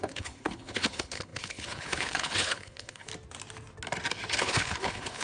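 Hands tearing open a thin cardboard toy box: repeated cracks and ripping of the card as the flaps are pulled apart, with two longer tearing stretches, one in the middle and one near the end.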